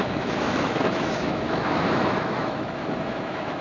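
Yamaha XT 660 R's single-cylinder engine running steadily at low speed, with wind rushing over the microphone.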